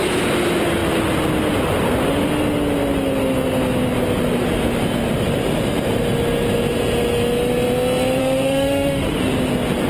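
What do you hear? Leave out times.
Sport motorcycle engine on a track lap, heard from the rider's chest with heavy wind rush over the microphone.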